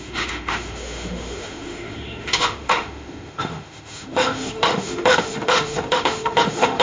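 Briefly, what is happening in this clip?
Stainless steel plates and bowls being scrubbed by hand, in irregular runs of scrubbing strokes with occasional sharp clinks of metal on metal.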